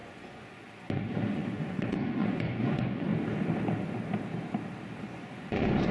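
Aerial fireworks shells bursting: a sharp bang about a second in, a few quicker cracks over the next two seconds, and a second heavy boom near the end, the sound rumbling on after each.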